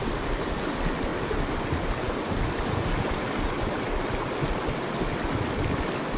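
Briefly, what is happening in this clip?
Shallow, rocky river riffle: fast water rushing and splashing over stones in a steady wash.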